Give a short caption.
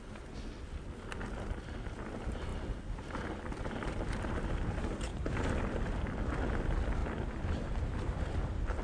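Wind buffeting a helmet or bar-mounted action camera's microphone, mixed with the rumble of mountain bike tyres rolling over a grassy track.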